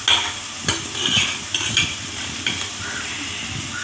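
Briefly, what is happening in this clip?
Onions frying in coconut oil with a steady sizzle.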